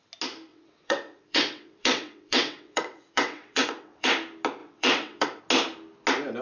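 Hammer blows on a wooden wedge, about fifteen strikes at roughly two a second, each with a short ring. The wedge is being driven into the slotted tenon of a table's pedestal base to lock the joint tight.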